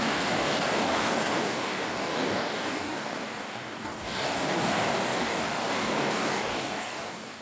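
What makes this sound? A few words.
ocean waves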